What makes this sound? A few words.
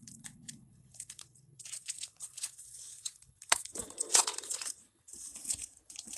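foil wrapper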